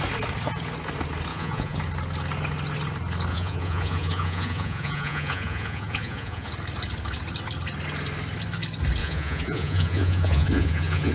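Warm used engine oil draining from the open drain-plug hole of a 2009 Ford Taurus oil pan, running in a thin steady stream and splashing into a drain pan below.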